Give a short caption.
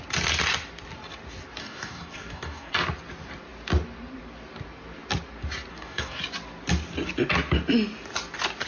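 A deck of oracle cards being shuffled and handled: scattered sharp card clicks and slaps.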